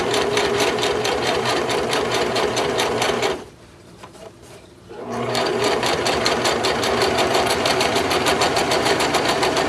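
Simplicity sewing machine stitching a seam along the edge of a fabric hat brim, with a fast, even stitch rhythm. It stops about three seconds in and starts again about a second and a half later.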